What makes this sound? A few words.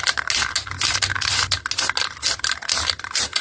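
spray paint can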